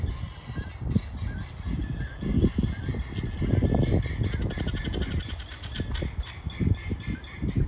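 Guinea fowl calling, a rapid chattering run of calls that is busiest in the middle, heard under a low, uneven rumble.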